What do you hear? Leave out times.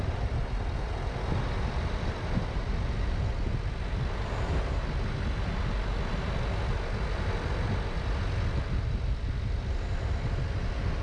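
Car driving on city streets: a steady low rumble of engine and tyre noise on the road.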